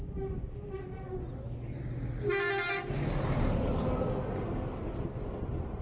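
A vehicle horn gives one loud blast about two seconds in, after a fainter toot about half a second in. Then a heavy Mercedes-Benz dump truck goes past close by, its engine and tyres loud at first and easing off as it moves away.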